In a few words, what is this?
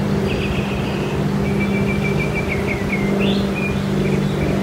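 bird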